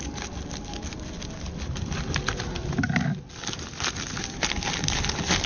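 Plastic bubble-padded mailer crinkling and crackling as it is cut open with scissors and its contents are pulled out, a dense run of small crackles that gets busier in the second half.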